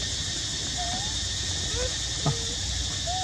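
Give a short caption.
Steady high buzzing chorus of forest insects.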